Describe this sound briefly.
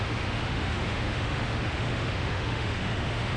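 Light floatplane in level cruise: a steady engine-and-propeller drone under a heavy, even rush of wind over a camera mounted beneath the wing.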